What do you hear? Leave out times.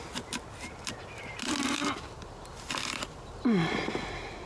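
Knife cutting an apple in half on a wooden cutting board: scattered light clicks and knocks of the blade.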